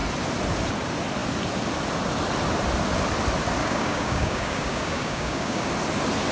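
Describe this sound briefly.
Ocean surf breaking and washing up the beach in a steady rushing noise, with wind buffeting the microphone.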